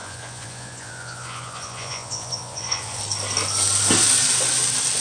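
A distant siren wails, slowly rising and then falling in pitch. About four seconds in, a hissing sizzle starts as the vinegar mop is dabbed onto the pork butt on the hot Weber kettle grill.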